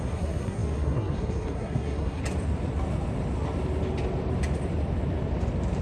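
Harbour ambience: a steady low engine rumble under a light hiss, with a few faint clicks.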